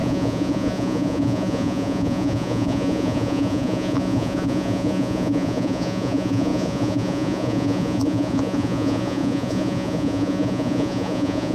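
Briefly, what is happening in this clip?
Steady mechanical hum with a constant low tone, unchanging throughout, with a couple of faint ticks.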